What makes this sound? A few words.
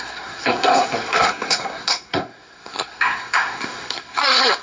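heat gun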